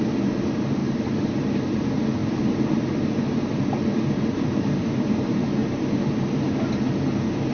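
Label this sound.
rushing water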